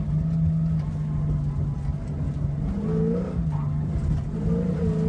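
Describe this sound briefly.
A 1971 Ford Maverick's engine running hard around an autocross course: long stretches at steady revs, broken several times by short dips and rises in pitch as the throttle is lifted and reapplied.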